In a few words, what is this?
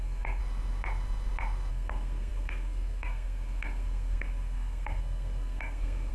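mouth clicks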